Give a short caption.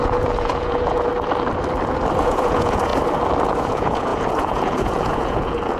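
Rough crunching and rumble of riding over a gravel trail.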